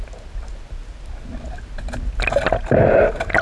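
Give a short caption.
Underwater water noise: gurgling and bubbling water rushing past the microphone, with irregular sharp knocks and splashes now and then.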